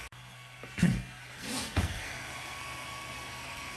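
Steady low hum of the powered, idle Ender 3 Pro 3D printer's cooling fans. Short knocks and rustles of handling about a second in and again near two seconds.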